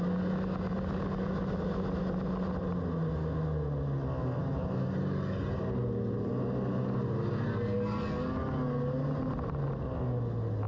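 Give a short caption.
Banger race car's engine running, heard from inside its stripped-out cabin, its pitch repeatedly rising and falling as the throttle is worked.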